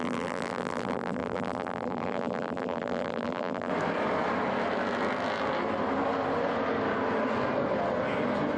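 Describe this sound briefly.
A pack of WISSOTA street stock race cars running their V8 engines at racing speed around a dirt oval track, a loud, continuous blend of engines.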